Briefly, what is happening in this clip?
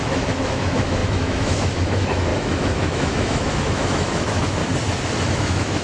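BNSF double-stack intermodal freight train passing at speed.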